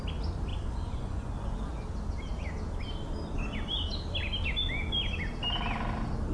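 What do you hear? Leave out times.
Birds calling outdoors.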